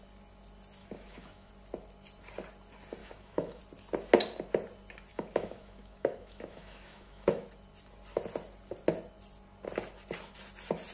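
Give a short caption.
A hand kneading and squeezing soft, slightly sticky sfenj dough in a plastic mixing bowl.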